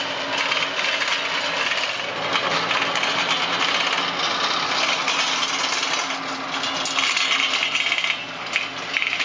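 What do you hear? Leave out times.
Tractor engine running under load while its rear-mounted rotary tiller churns through soil, a steady mechanical din with rattling from the implement.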